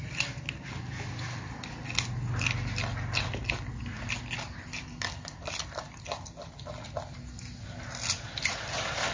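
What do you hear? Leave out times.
Baby macaques biting and chewing raw cucumber and carrot.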